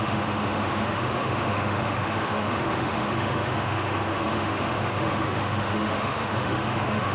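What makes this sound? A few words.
lathe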